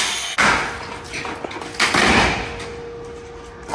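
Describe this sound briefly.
A handheld power tool running in short spells on sheet-steel building siding, with many sharp knocks and rattles of the loose steel panels between.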